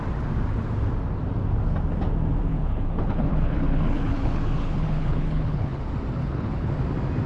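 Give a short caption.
Steady city street traffic noise, with a coach bus passing close by.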